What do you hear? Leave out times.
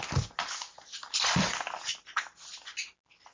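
Two kittens scuffling and wrestling in a fabric pop-up play tent: irregular rustling and crinkling of the tent fabric, with a few soft knocks from paws and bodies against the tent and floor mats.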